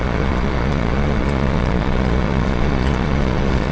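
Steady low mechanical hum, with one short click right at the start.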